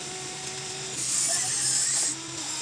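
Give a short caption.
Huina RC excavator's electric gear motors whining as it dumps, swings its cab and lowers its arm, in short steady-pitched runs that start and stop several times.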